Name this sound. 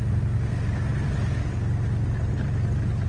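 vehicle engine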